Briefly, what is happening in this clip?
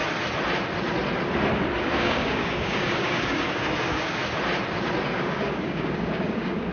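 Formation of CT-114 Tutor jets flying overhead, their turbojet engines giving a steady rushing jet noise.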